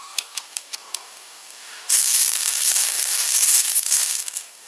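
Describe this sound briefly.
Footsteps through dry leaves and twigs on a forest floor and a wicker basket of mushrooms being handled.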